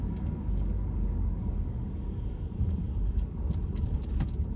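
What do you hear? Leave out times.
A car driving: a steady low engine and road rumble, the engine pitch rising and falling several times.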